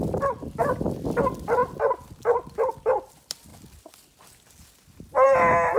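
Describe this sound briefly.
Field-trial beagles baying on a scent line in short repeated calls.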